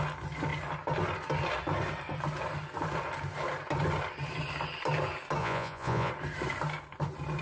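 Raw peanuts being stirred with a spatula in a nonstick pan while they roast: the nuts rattle and click against the pan and the spatula scrapes the pan's base in irregular strokes.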